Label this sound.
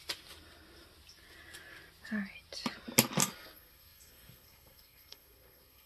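handling noise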